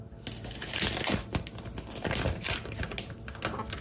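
Thin clear plastic protective film being peeled off a new smartphone, crinkling in short, irregular rustles with quiet gaps between.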